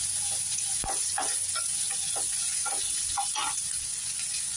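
Chopped onions sizzling in hot oil in a kadai while a wooden spatula stirs and sautés them. The spatula scrapes and taps against the pan in a string of short strokes over the steady sizzle, with the sharpest knock about half a second in.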